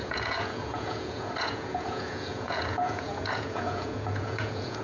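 A spatula scraping ghee-roasted cashews, almonds and pistachios across a nonstick frying pan and off it: light, irregular clicks and scrapes, about eight in all.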